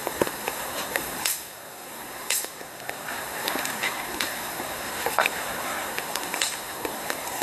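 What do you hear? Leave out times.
Dry kindling sticks snapped by hand.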